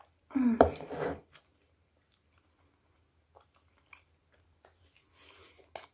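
A person drinking from a mug and eating, with a short loud voiced mouth sound about half a second in, then faint chewing and mouth noises with a few light clicks.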